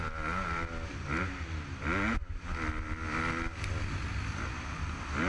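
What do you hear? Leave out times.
KTM 250 SX-F single-cylinder four-stroke motocross bike being ridden hard.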